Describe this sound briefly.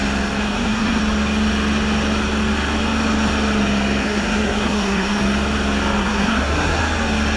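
Kawasaki JS550 stand-up jet ski's two-stroke twin-cylinder engine running at speed, a steady drone whose pitch wavers slightly, over the hiss of water spray off the hull.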